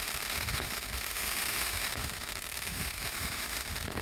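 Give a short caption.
Anti Snitch brand 'The Smackdown' 36-shot 200 g firework cake firing.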